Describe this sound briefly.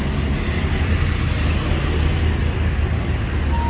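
A train passing over a level crossing.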